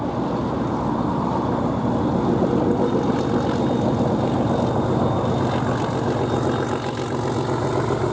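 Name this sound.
diesel locomotive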